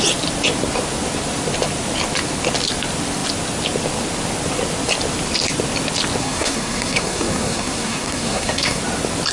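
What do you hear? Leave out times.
Close-up chewing and biting of soft milkfish belly and rice, with many short sharp mouth clicks scattered throughout.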